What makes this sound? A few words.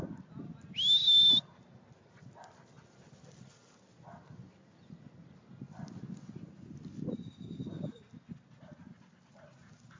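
dog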